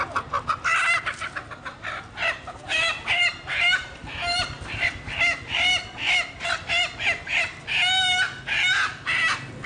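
Chickens squawking loudly, a rapid run of short pitched calls one after another, with one longer wavering squawk about three quarters of the way in.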